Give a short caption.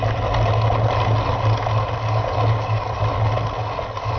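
Riding noise from a bicycle on a dirt and grass cyclocross course: a steady rumble of tyres and wind on the microphone.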